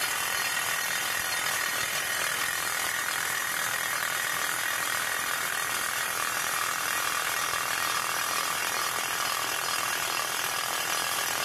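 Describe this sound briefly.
Furukawa PCR 200 crawler rock drill.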